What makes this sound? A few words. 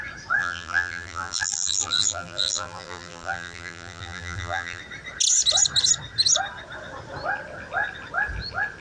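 hanging parrot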